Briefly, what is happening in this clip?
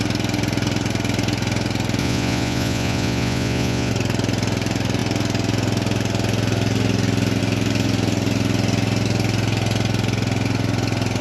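Sentinel lawn tractor's 17 hp Briggs & Stratton engine running steadily, heard from the driver's seat.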